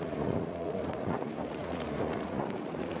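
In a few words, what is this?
turboprop aircraft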